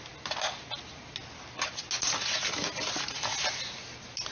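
Cardstock being handled and slid into place on a plastic envelope punch board, with a few sharp clicks and taps, the loudest a little over two seconds in.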